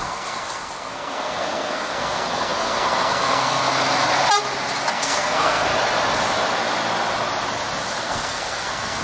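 Articulated lorry with a Scania tractor unit driving past close by. Diesel engine and tyre noise build up, peak about halfway through, then ease off.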